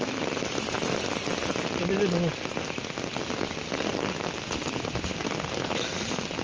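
Steady rain falling, a dense patter of small drops.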